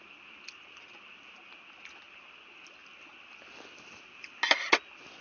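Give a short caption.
Close-up mukbang eating sounds of a lettuce wrap of raw fish.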